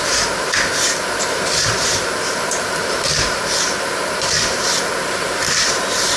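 Small knife cutting an onion on a wooden cutting board: five crisp cuts about a second apart, each ending in a light knock of the blade on the board. A faint steady hum underneath.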